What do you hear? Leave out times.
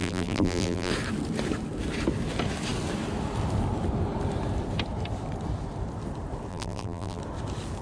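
Steady rushing wind noise on the microphone, with a handful of sharp clicks and knocks as a landed speckled trout is handled in an aluminium-framed landing net in a kayak.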